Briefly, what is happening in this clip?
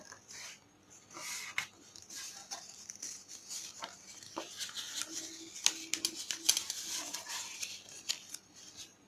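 Glossy origami paper being folded and creased by hand: irregular crinkling and rustling, with sharp crackles as the creases are pressed down.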